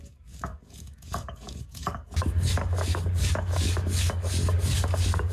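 Stone roller of an ammi grinding stone rolled back and forth over wetted black peppercorns and cumin, crushing them with a gritty rubbing. About two seconds in, it becomes a loud, steady rumble with a quick, even rhythm of strokes.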